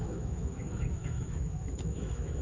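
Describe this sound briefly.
Insects shrilling in one steady high-pitched tone, over a continuous low rumble.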